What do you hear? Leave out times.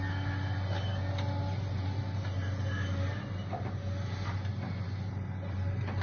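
JCB 380 tracked excavator's diesel engine running steadily under load with a low drone while it carries a heavy marble block in its bucket.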